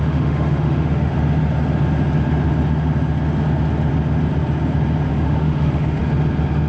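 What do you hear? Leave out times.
Maxxi Bimo 102 combine harvester's diesel engine running steadily as the machine travels slowly on a dirt track, a deep even hum at constant level.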